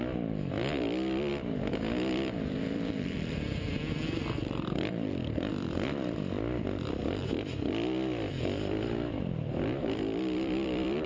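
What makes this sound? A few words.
motorcycle engine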